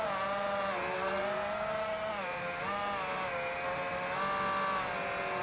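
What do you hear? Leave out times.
FPV quadcopter's brushless motors and propellers whining in flight, the pitch rising and falling with the throttle, with a few brief dips in pitch.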